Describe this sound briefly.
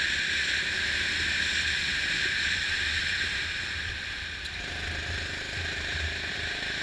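Racing kart engine running at speed with wind noise, heard from a camera mounted on the kart; the sound is steady and loud, easing slightly a couple of times as the kart slows for corners.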